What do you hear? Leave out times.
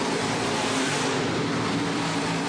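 A field of dirt-track stock cars racing, many engines running hard together in a steady, loud, dense drone.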